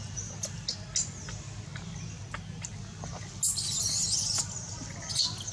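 High-pitched squeaks and squeals from an infant macaque: a few short squeaks in the first half, a squeal lasting about a second past the middle, and a sharp, loudest squeak near the end.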